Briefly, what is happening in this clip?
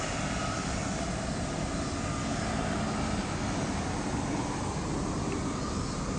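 Aircraft engine noise from a military air base, over a steady outdoor background hum.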